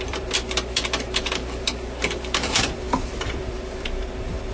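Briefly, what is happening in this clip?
Irregular metallic clicks and clacks from a record changer's control linkage being worked back and forth by hand. The On/Off/Reject control hangs up more and more as it moves along its travel. A few sharper clacks stand out among the lighter ticks.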